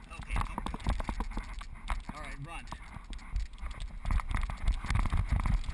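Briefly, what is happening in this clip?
Hurried running footsteps thudding on a grassy slope as a tandem paraglider runs to launch.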